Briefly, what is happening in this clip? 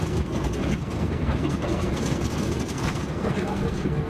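Interior of a moving city bus: steady, loud engine and road rumble, with indistinct voices mixed in.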